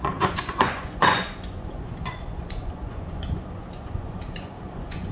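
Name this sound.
spoon and bowl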